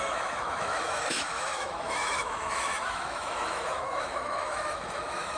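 A crowded flock of laying hens clucking and calling without a break, many birds at once, with a single sharp click about a second in.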